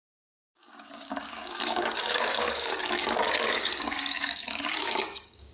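Orange juice poured from a glass pitcher into a glass tumbler, the stream splashing into the glass as it fills. The pour starts about one and a half seconds in, runs for about four seconds and cuts off suddenly.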